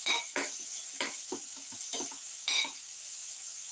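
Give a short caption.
Sliced shallots hitting hot ghee in a stainless steel pan and sizzling steadily.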